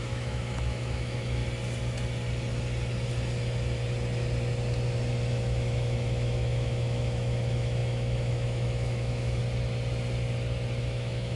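Steady low hum of running reef-aquarium equipment, the protein skimmer's air pump and circulation pumps, over a soft even hiss of moving water and bubbles.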